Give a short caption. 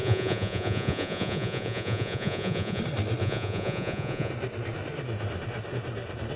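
GE Superadio's loudspeaker playing a weak long-distance AM broadcast on 1700 kHz: faint, garbled station talk buried in static and noise.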